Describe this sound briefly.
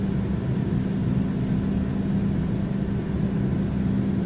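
Bombardier Q400's Pratt & Whitney PW150A turboprop running at ground idle with its propeller turning slowly, heard from inside the cabin as a steady low drone with a constant hum.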